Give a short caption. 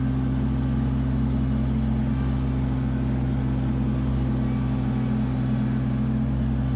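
Kubota compact tractor's diesel engine running steadily under grapple work.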